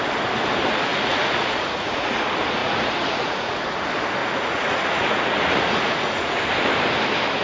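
Seaside ambience: a steady rush of surf and wind, gently rising and falling.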